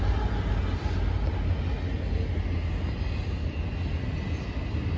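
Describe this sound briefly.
Union Pacific freight train passing.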